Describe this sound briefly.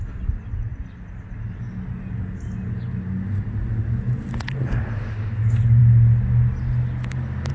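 Outdoor residential ambience.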